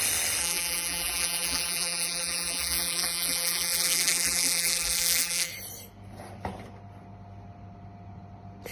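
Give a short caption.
Handheld fiber laser welder running a seam on 4 mm galvanized sheet.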